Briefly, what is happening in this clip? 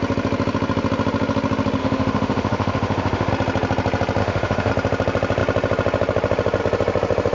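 Two-wheel power tiller's single-cylinder diesel engine running steadily under load as it ploughs through flooded paddy mud.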